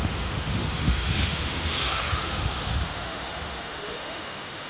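Steady rushing of a river in flood, swollen and muddy after heavy rain, with low gusts of wind buffeting the microphone during the first three seconds.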